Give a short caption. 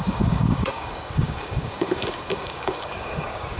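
Fishing rod and reel being handled: scattered light clicks and ticks.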